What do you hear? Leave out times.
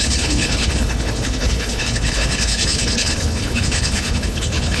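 Brown colouring pencil scratching on paper in quick, faint back-and-forth strokes as a letter outline is shaded in.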